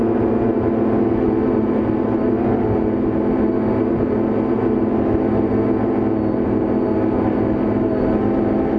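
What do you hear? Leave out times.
Quadcopter drone's electric motors and propellers running steadily as it hovers and edges along, heard close up from its onboard camera.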